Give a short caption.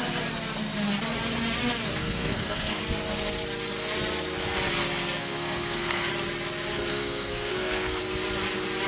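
DJI F550 hexacopter's six brushless motors and propellers buzzing as it lifts off and hovers. Their pitch wavers constantly as the motors adjust, under a steady high whine.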